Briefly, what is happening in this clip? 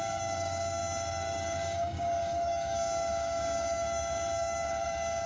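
Diesel locomotive's air horn sounding one long, steady blast.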